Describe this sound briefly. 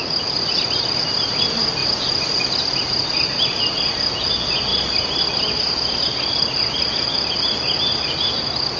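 Meadow ambience.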